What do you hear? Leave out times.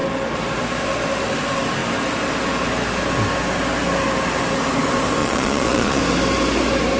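Quest PowerDry 4000 commercial dehumidifier running.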